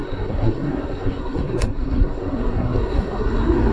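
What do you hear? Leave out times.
Motorcycle engine running steadily under wind noise on the microphone.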